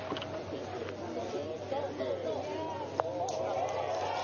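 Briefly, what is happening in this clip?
Golf iron shot.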